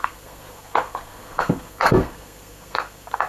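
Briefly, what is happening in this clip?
Plastic TV remote handled fast in the hands: a string of sharp plastic clicks and clacks as it is flipped, gripped and its battery compartment worked in a mock gun-style reload.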